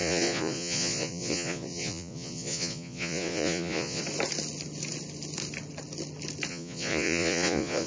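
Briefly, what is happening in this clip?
Reformed gym chalk mixed with glitter being crumbled and crushed by hand: dry crunching and crisp crackling as chunks break and powder is squeezed.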